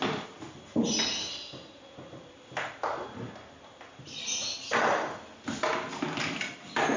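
Plastic and metal fridge parts being handled inside a freezer compartment: irregular knocks and rattles, roughly one a second, each dying away quickly.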